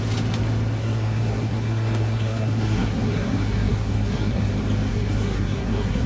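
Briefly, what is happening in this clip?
Steady engine and road drone heard from inside a moving vehicle, with a constant low hum.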